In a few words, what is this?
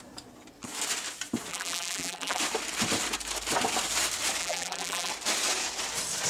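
packing paper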